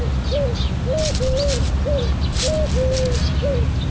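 A bird calling: a run of short, low notes, each rising and falling, about two a second, with faint higher chirps from other birds.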